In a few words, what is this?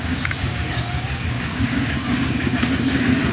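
monkey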